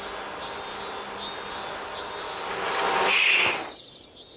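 Cicadas calling in a steady repeating pattern of high, rising-and-falling notes, a bit more than one a second, over a background hiss. A loud rushing sound swells about three seconds in and cuts off abruptly. A single sharp click follows near the end.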